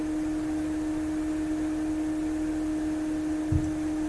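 A faint steady tone held at one pitch, with a weaker tone an octave above it, plus a soft low thump just before the end.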